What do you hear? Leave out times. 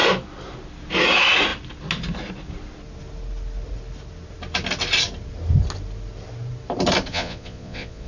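Homemade MDF rail stops scraping as they slide along an aluminium tracksaw guide rail, with small clicks of a washer and wing nut being fitted on their bolt. The sound comes in a handful of short scrapes and clicks, with quiet gaps between them.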